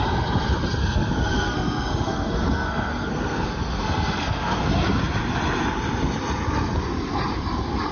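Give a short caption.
Distant, steady jet noise from a four-engined Airbus A340-300 (CFM56 turbofans) on final approach, mixed with wind buffeting the microphone.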